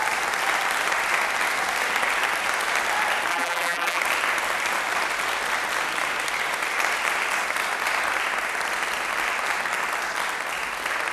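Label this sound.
applause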